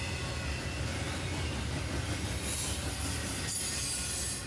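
A train rolling past: a steady low rumble of wheels on the rails, with two short bursts of high hiss about three and four seconds in.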